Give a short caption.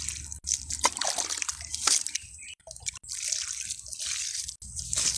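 Water poured from a plastic dipper onto loose, dry garden soil, splashing and soaking in, in several separate pours, with the dipper scooped through a basin of water.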